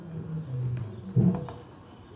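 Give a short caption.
A few computer mouse clicks.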